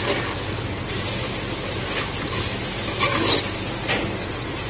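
A metal spoon stirring thick onion-tomato masala in an aluminium cooking pot, with a few scrapes against the pot, over a steady low hum.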